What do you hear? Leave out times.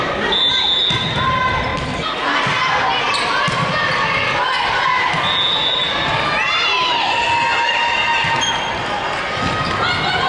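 Volleyball players and spectators shouting and cheering in a gymnasium hall, many voices overlapping, with sharp thuds of the ball being hit through the rally.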